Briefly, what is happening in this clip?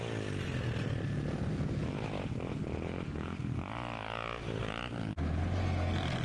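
Small single-cylinder mini motorcycle engines being ridden hard off-road, the pitch rising and falling as the throttle is worked and the gears change.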